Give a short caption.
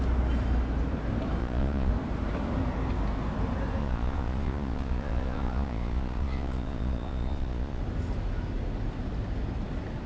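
City street ambience on a pedestrian boulevard: a steady hum of distant road traffic with indistinct voices of passers-by and occasional low rumbles.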